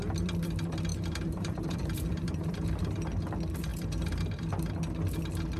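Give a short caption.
Charter boat's engine running steadily at idle, with occasional light clinks of anchor chain as it is hauled in by hand over the bow.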